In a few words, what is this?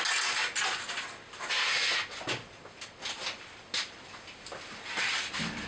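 bicycle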